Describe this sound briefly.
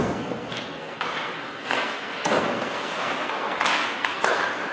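Ice hockey rink noise.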